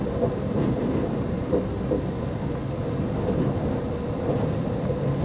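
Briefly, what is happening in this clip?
Class 628 diesel multiple unit running on the line, heard from the cab: steady engine and wheel-on-rail noise that grows gradually louder.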